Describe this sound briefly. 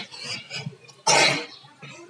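A child coughing.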